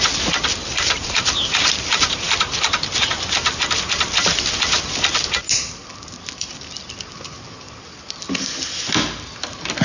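Quick, irregular snapping clicks, several a second, of tea shoots being plucked by hand from tea bushes. They stop suddenly about six seconds in, leaving a quiet room with a few faint clicks and one sharp click near the end.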